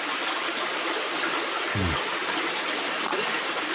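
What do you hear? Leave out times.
Steady rush of a nearby forest stream, even throughout.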